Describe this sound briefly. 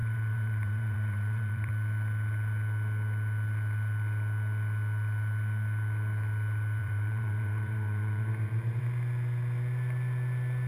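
Electric motor and propeller of an RC model airplane, heard from its onboard camera, running as a steady, even hum.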